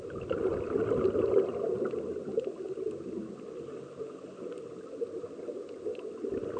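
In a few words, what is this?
scuba bubbles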